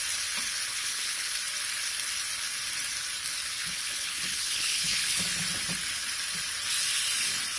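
Thin slices of soy-and-egg-dredged beef sizzling steadily as they fry in a hot frying pan.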